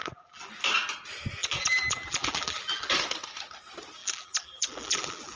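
Metal grille door of a pigeon coop being unlatched and swung open, rattling and clicking in irregular clatters, with pigeons' wings clapping as they take off.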